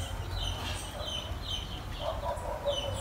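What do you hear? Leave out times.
Chickens calling.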